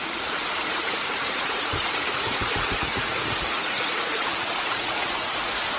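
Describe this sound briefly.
A pondless waterfall's water runs steadily over granite boulders into a gravel basin.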